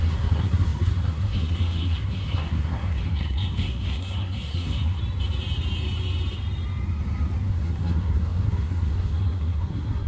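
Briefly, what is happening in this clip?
An auto rickshaw's small engine running steadily underway in city traffic, heard from inside the open passenger cabin as a continuous low drone with road noise. Horns from the surrounding traffic toot at intervals.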